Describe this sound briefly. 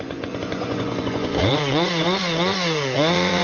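Two-stroke gasoline chainsaw cutting through a log at full throttle in two long cuts.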